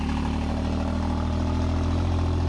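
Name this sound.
tractor engine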